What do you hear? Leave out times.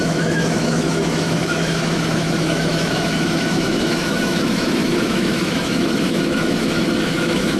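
Steady sound of running water from a saltwater reef aquarium's water circulation, fairly faint.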